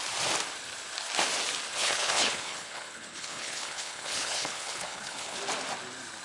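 Nylon fabric of a 3F UL Gear Lanshan 1 ultralight tent rustling and swishing in repeated bursts as it is lifted and shaken out, the loudest swish just after the start.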